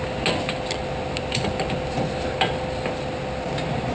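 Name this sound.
C-clamp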